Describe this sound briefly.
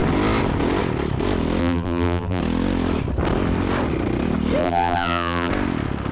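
Dirt bike engine revving up and down while riding, heard from a helmet camera with rough wind rush and rattle.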